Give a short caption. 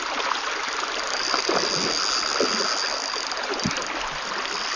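Steady rush of flowing stream water, with a thin high-pitched buzz that comes and goes several times over it.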